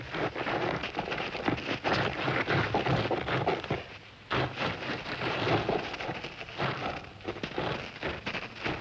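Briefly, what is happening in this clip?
Dense crackling and scraping of a dung beetle rolling its dung ball over dry sand.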